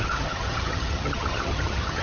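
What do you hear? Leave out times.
Canoe paddle strokes.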